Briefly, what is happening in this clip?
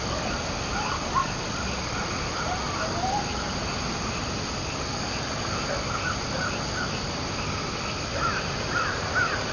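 Evening chorus of frogs and insects: a steady high-pitched insect drone under frogs calling in fast repeated pulses.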